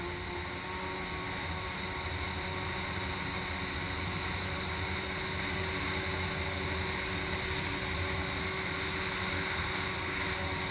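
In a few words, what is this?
jet ski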